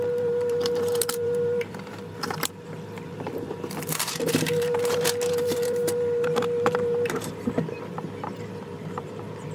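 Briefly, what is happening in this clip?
Strips of heat tape being pulled off the roll and torn, with paper rustling and handling clicks.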